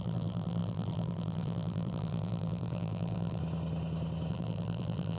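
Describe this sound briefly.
Scania R580's V8 diesel engine heard through an open, unsilenced side exhaust pipe, running loud at motorway speed.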